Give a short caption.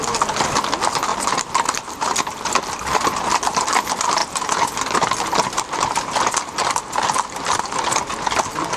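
Horse hooves clip-clopping on a hard surface, a continuous run of hoof strikes.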